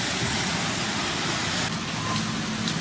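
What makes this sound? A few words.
water splashing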